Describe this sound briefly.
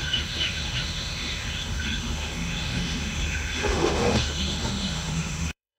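Outdoor ambience.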